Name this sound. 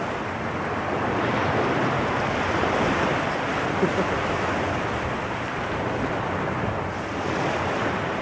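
surf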